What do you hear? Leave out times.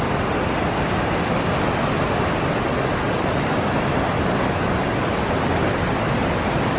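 Ocean surf breaking along a rocky shore, a steady even wash of noise with no single wave standing out.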